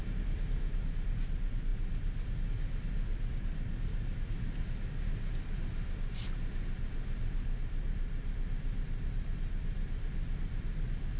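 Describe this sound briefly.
Toyota Yaris heard from inside the cabin at low speed: a steady, low engine and tyre rumble.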